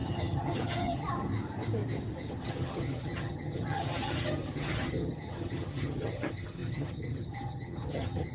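Crickets chirping in an even pulse of about four chirps a second, over a low hum.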